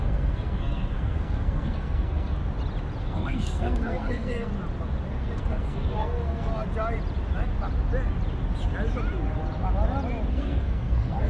Park entrance with birds, Istanbul
pigeons and birds on a warm winter afternoon at the park entrance